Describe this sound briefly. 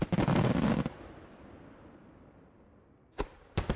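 Aerial firework shells bursting.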